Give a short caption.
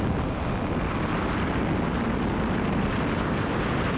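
Kawasaki Z250 parallel-twin engine running at a steady cruising speed, mixed with loud wind rushing over the microphone.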